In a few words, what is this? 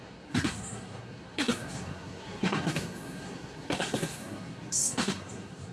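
freight train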